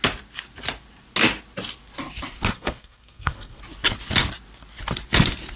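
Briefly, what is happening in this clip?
Plastic DVD cases being handled: a string of irregular clicks, snaps and knocks as a case is shut and the next one is picked up.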